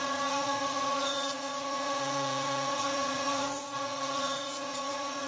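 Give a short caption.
Combination planer-jointer woodworking machine running with a steady whine as boards are planed through its cutterhead.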